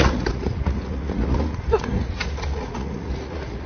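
Quad roller skate wheels rolling over rough tarmac, a steady low rumble broken by a few sharp clacks.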